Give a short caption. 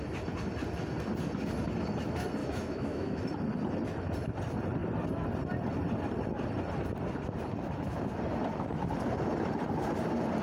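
Steam train of the Isle of Man Railway, hauled by the 1910 tank locomotive No.13 Kissack, running along the track with a steady rumble and wheel clatter that grows louder.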